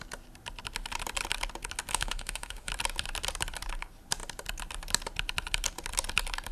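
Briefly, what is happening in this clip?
Typing on a Kinesis Form split-touchpad keyboard: a fast, steady run of crisp key clicks.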